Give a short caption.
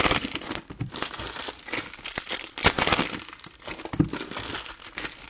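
Foil trading-card pack wrappers crinkling and tearing as packs of soccer cards are ripped open and handled.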